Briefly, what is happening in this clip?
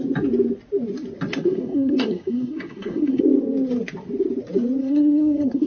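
Several pigeons cooing in overlapping, repeated rolling coos, with scattered sharp clicks among them.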